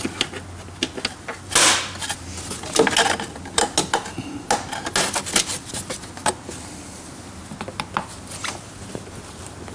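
Sharp clicks and light metallic clatter from the spring clamps and sheet-metal lid of a Mercedes diesel's round air filter housing being fastened by hand. There is one loud snap about two seconds in, then a quick run of smaller clicks and knocks.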